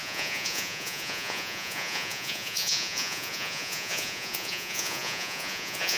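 Steady rain falling, with scattered drips and splashes; a few sharper drops stand out about two and a half seconds in and again near the end.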